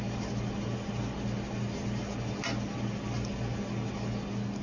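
Steady low mechanical hum with a pulsing undertone about four times a second, and a single sharp click about two and a half seconds in.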